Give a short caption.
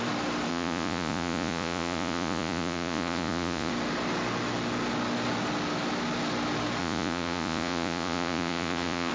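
The four Wright R-1820 Cyclone nine-cylinder radial engines of a B-17G running steadily in flight, propellers turning, heard from inside the fuselage as a loud, even drone with a hiss of rushing air.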